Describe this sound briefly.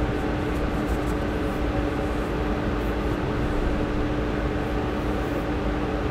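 Steady background hiss with a constant low hum: room tone picked up by the microphone.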